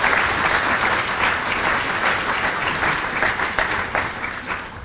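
Audience of about 400 people applauding, a dense patter of many hands clapping. The clapping thins out over the last second and cuts off abruptly just before the end.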